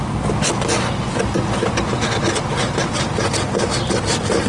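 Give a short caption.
Hand work on a wheel-well liner fastener: irregular light clicks and rubbing as fingers handle the fastener and the plastic liner around it.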